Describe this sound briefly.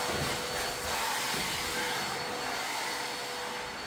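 A vacuum cleaner running steadily, its noise swelling and fading as it is moved about, with a few sharp knocks along the way.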